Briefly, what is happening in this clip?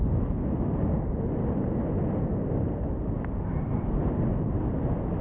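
Loud, steady wind rushing over the microphone: the airflow of a paraglider in flight.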